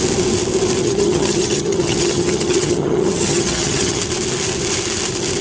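Heavy rain pelting a moving car's windshield and roof over steady road noise and a constant hum from the car, heard inside the cabin.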